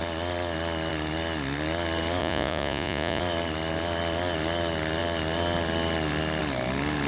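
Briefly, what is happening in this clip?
Ching Yee CY80 mini tiller's 78.5 cc air-cooled two-stroke engine running steadily under load while tilling soil, its pitch wavering up and down as the tines bite.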